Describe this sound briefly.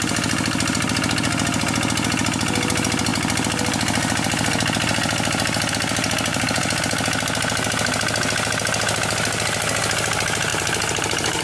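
Two-wheel hand tractor's single-cylinder diesel engine running steadily with a rapid, even knock as the cage-wheeled tractor plows a flooded rice field.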